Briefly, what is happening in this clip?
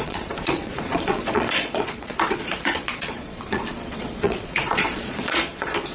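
Irregular metallic clicks and clinks of hand tools on a motorcycle drive chain as its master link is worked apart.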